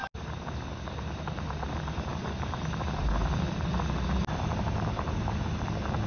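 Pot of water at a rolling boil on a gas stove: a dense, irregular bubbling crackle over a steady low rumble. The sound drops out for an instant near the start.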